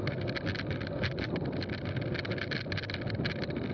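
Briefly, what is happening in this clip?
Mountain-bike tyres rolling over a gravel road at about 25 km/h: a steady rush of tyre and road noise, dotted with many small clicks of gravel.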